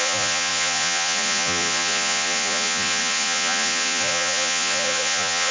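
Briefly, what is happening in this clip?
Waterfall pouring down a rock face into a pool, a steady rush of falling water.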